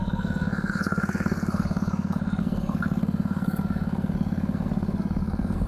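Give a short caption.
A small engine running steadily at one speed, a deep even hum that does not change.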